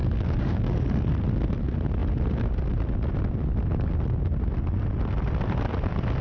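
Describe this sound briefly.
Wind buffeting the microphone on a moving motorcycle over the low rumble of a Triumph Tiger 1200's three-cylinder engine at road speed.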